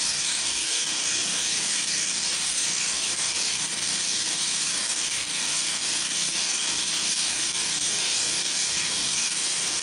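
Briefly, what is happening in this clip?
Concrete hollow-block machine running: a loud, steady, even mechanical noise from its motor drive, with no pauses or separate knocks.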